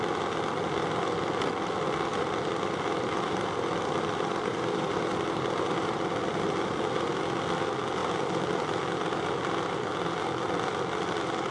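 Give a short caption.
Junior dragster engines idling steadily at the starting line, with no revving or launch.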